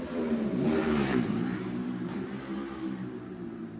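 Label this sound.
motorcycle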